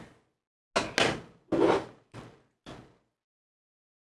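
A handful of short knocks and clacks from hair tools being handled, about five in two seconds, each dying away quickly.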